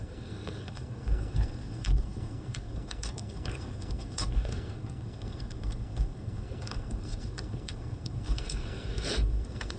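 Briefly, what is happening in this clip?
Metal tweezers clicking and tapping against the plastic housing and small wire connectors inside an opened JBL Flip 4 speaker, as a connector is pushed into place: irregular light clicks.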